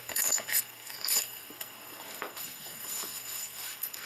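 Small metal vape-tank parts handled in a foam-lined packaging box: a few light metallic clinks and taps in the first second and a half, then faint handling rustle.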